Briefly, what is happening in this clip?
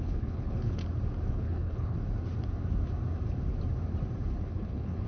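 Steady low rumble of a car driving along, with road and tyre noise.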